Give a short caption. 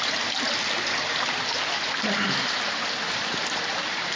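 Heavy rain and running floodwater: a steady rushing hiss with fine pattering through it.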